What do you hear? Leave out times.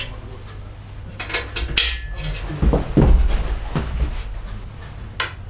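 Metallic clinks and clunks as a Fiat 500 engine block on an engine stand is turned over and handled.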